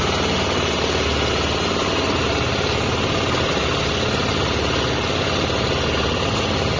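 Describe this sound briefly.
A small wooden outrigger boat's engine running steadily as the boat moves under way, with an even rush of noise over it.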